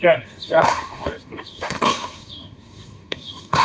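Pickleball paddles striking the ball in a warm-up rally: three sharp knocks, roughly a second or more apart, with a couple of fainter taps between them.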